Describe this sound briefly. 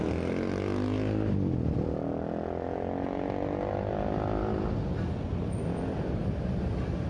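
Busy street traffic: a steady stream of motor scooters and cars driving past.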